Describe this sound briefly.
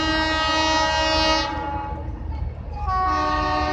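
Indian Railways WAP-4 electric locomotive horn sounding two long blasts.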